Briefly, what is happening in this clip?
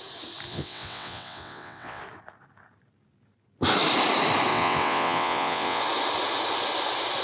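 A man's slow, deep breaths, heard as long hissing air.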